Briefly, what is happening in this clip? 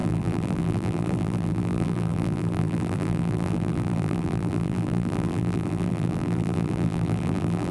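Steady in-flight cabin noise of a Boeing 747 heard at a window seat over the wing, with its trailing-edge flaps extended: the even drone of the jet engines and rushing air, deep and unchanging throughout.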